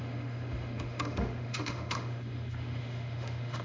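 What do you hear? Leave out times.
Steel knife blade clinking and scraping against a glass jar of etching acid as it is lowered in.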